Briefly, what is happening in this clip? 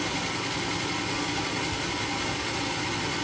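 Sawmill machinery running with a steady, unchanging mechanical noise.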